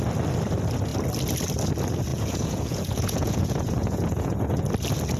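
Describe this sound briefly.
Wind buffeting the microphone on an open boat at sea, a steady loud rumble, with choppy water around the hull.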